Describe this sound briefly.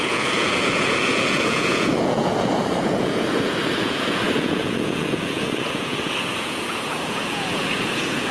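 Shorebreak waves breaking and washing up a sand beach, a steady, continuous rush of surf.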